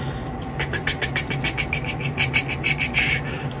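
Old Bay seasoning container shaken over watermelon slices: a faint, quick rattle of short clicks, several a second, starting about a second in and running until just before the end.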